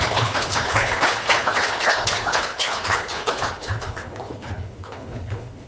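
Audience applauding: a dense patter of many hands clapping that thins out and fades over the last couple of seconds.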